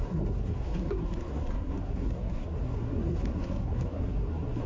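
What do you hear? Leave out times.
Car driving slowly over a rough dirt track, heard from inside the cabin: a steady low engine and tyre rumble with frequent small knocks and crackles as the tyres go over stones and bumps.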